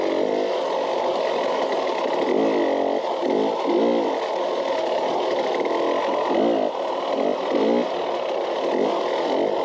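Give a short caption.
KTM off-road motorcycle engine under the rider, revving up and falling back again and again as the throttle is worked over rough trail.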